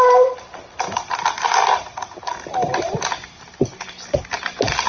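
Crinkling and rustling of a printed toy mystery bag being handled, in short spells, followed by three soft knocks about three and a half to four and a half seconds in.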